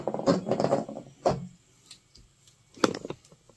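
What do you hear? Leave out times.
Small hard-plastic action figure parts clicking and rattling as they are handled.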